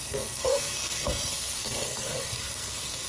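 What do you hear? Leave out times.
Food sizzling in a nonstick pan as fried cauliflower florets are stirred into a spiced tomato masala with a slotted wooden spatula. The steady sizzle is broken by scrapes and knocks of the spatula against the pan.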